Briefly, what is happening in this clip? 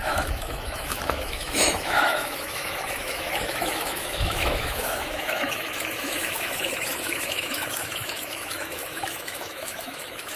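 Small forest brook trickling and splashing over stones and moss: a steady rush of running water.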